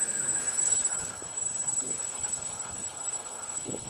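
Electric motors and propellers of a radio-controlled Junkers tri-motor model taxiing, making a steady high-pitched whine. A lower motor tone eases off a little over a second in, as the throttle comes back.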